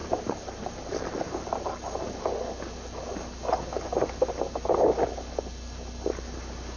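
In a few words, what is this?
footsteps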